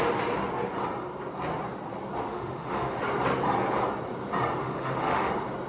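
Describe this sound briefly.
Tea-processing factory machinery: a steady low hum.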